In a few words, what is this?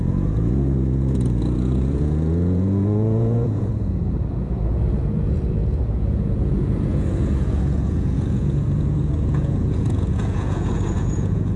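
motorcycle engine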